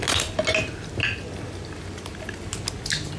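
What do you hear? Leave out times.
Close-up eating sounds of oysters taken from the half shell and chewed, between irregular sharp clicks of oyster shells knocking on a plate, some in quick little clusters.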